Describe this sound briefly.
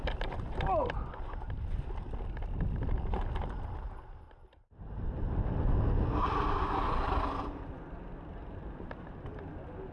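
Mountain bike ridden fast down a dirt forest trail: wind rushing over the microphone, with tyre rumble and rapid rattling and clicking from the bike over rough ground.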